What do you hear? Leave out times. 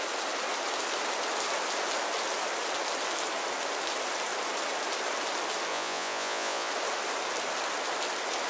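Mild rain falling steadily on a roof and the ground: an even hiss of many small drops, mostly high in pitch, with no let-up.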